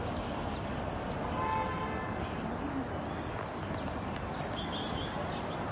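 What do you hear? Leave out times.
Outdoor city ambience: a steady distant hum of the city below, with small birds chirping on and off.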